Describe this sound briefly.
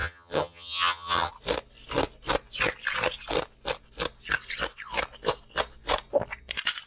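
Close-miked crunching of ice cubes being bitten off a frozen sheet and chewed: a dense, unbroken run of sharp cracks and crackles.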